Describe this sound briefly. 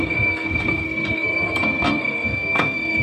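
Steady machine-shop hum with a high whine and a couple of lower tones, over which come scattered light metallic clicks and taps as steel soft jaws are handled in a CNC lathe chuck.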